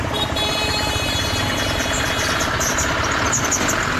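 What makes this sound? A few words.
motorcycle engine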